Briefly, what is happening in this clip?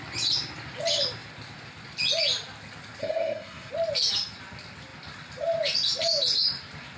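Spotted dove cooing over and over: short falling coo notes in pairs and runs of three or four.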